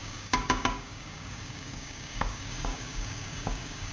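Sliced mushrooms, carrots and onion sizzling steadily in a pan on high heat as they are stir-fried with a spatula. Three quick knocks of the spatula against the pan come about half a second in, then a few lighter taps.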